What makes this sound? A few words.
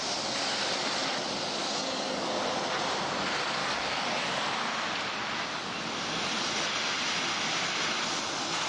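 truck traffic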